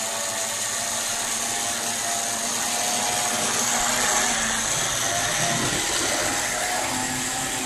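Märklin 3077 HO-scale Schienenzeppelin model railcar running on its electric motor: a steady whir as it rolls along the track, growing a little louder about four seconds in as it passes close.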